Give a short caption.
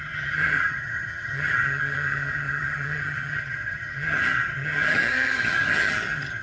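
Ski-Doo snowmobile engine revving up and falling back again and again as it runs along the trail.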